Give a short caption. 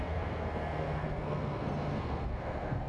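Yamaha MT-09 motorcycle's three-cylinder engine pulling under way, with wind noise on the microphone.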